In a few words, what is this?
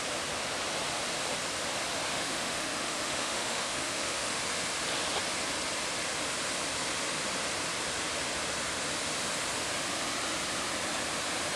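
dam waterfall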